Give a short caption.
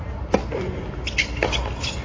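Tennis ball struck by rackets in a rally on a hard court.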